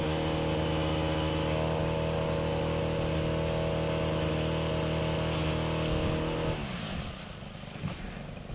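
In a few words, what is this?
pole saw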